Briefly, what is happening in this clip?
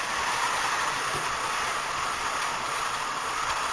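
HO-scale model train running on the layout.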